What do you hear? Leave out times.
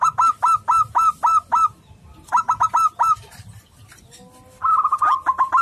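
Male native-strain zebra dove (perkutut lokal) singing: three runs of quick, clipped cooing notes with short pauses between.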